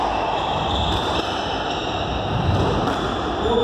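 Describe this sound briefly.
A squash rally.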